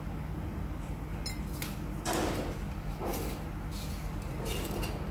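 Knocks and clicks of a glass syrup bottle being handled and set down on a countertop beside a stainless steel shaker, with the loudest thump about two seconds in and a run of lighter clicks near the end.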